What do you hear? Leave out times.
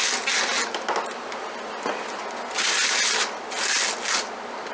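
Plastic meat wrapping crinkling and rustling in several short bursts as ground venison is pulled from it and handled.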